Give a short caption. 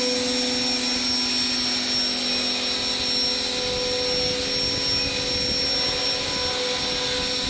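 CNC router spindle running at a steady high whine while a fine carving bit cuts into a solid wood board, over a steady machine hum.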